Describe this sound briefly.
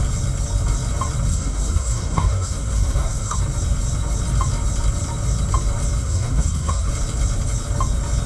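Monark mechanical cycle ergometer being pedalled steadily: a continuous whirr from the spinning flywheel and its friction belt.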